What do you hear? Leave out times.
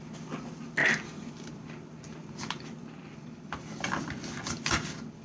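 Cornstarch being bitten and chewed: scattered crisp, squeaky crunches.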